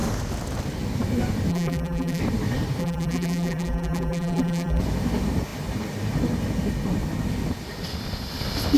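Passenger train running along the track: a steady rumble of wheels on rails, with one sharp knock near the end.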